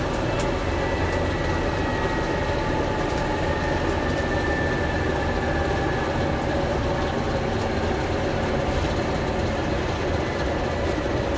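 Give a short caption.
Bristol VR double-decker bus under way, heard from the upper deck: its rear-mounted Leyland 501 six-cylinder diesel and drivetrain droning steadily.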